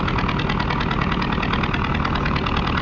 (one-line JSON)
{"title": "馬公港, Penghu County - In the fishing port", "date": "2014-10-22 07:05:00", "description": "In the fishing port\nZoom H2n MS+XY", "latitude": "23.57", "longitude": "119.57", "altitude": "8", "timezone": "Asia/Taipei"}